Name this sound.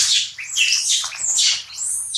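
monkey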